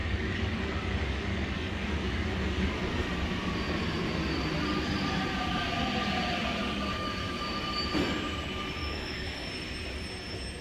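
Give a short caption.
Metro train running, with a steady rumble and high squealing tones from the wheels and a falling whine.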